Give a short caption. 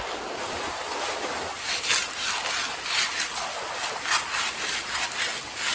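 Steady rushing of a creek under a burning campfire, with sharp crackles.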